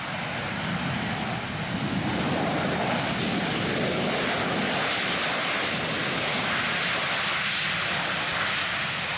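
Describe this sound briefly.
Boeing 737-800's CFM56-7B jet engines on the landing roll as the airliner passes close by on the runway.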